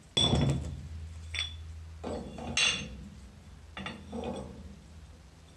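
Iron weight plates clanking and ringing against each other as extra plates are slipped onto a stack hanging from a chain. A sharp clank comes about half a second in and another near three seconds, with lighter knocks between and after.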